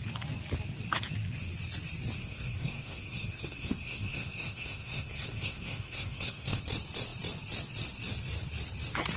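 Night insects chirping in an even, high-pitched pulsing rhythm, about three pulses a second, loudest through the middle. There are a few footsteps on paving, one near the start and one near the end.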